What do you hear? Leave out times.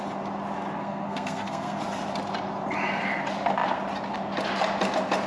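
Light metallic clicks and taps of a hand tool working the exhaust pipe clips and heat shields on a Bristol Hercules radial engine, in small clusters over a steady background hum.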